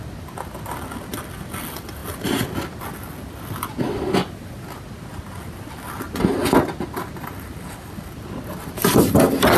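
Small scissors cutting a curve out of cardstock: faint, irregular snips, one sharper snip about six and a half seconds in. A louder rustle of paper being handled comes near the end.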